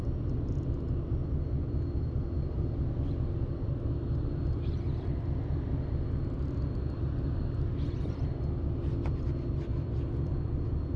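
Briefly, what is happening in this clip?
A large engine runs steadily with a low drone and a constant hum, and a few faint short clicks sound over it.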